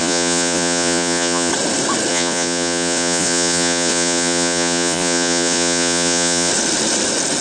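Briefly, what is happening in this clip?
Hot oil sizzling steadily as hand pies deep-fry in a cast-iron pot, with a few sharp clicks of metal tongs against the pot.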